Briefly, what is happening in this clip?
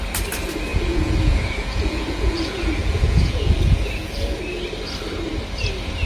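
Domestic pigeons cooing close by in repeated low warbling phrases.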